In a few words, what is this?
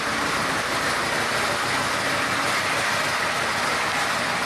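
motorcycle engine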